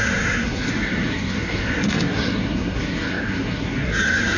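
Crows cawing several times, short harsh calls, over a steady background hiss.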